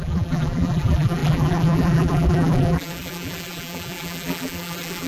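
Motorcycles riding on a road, a loud low rumble of engines and wind on the microphone; about two and a half seconds in it cuts off suddenly to the steady rushing of a waterfall.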